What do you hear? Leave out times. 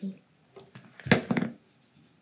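Hands rubbing palm against palm, working a squirt of pink hand product in, in two spells of quick strokes.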